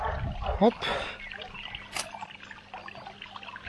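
Pond water sloshing and trickling close by, loudest in the first second. A single sharp click comes about two seconds in.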